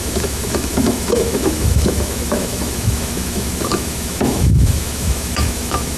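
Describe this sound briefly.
Scattered faint clicks and light metal knocks of a screwdriver working the screws on the back plate of the misting unit's electric motor, with a few soft thumps as the tool and hands bump the unit.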